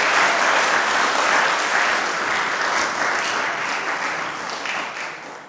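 Audience applauding, a dense patter of hand claps that slowly dies down and fades out near the end.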